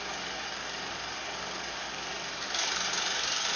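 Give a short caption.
16 mm film projector running, a steady mechanical clatter.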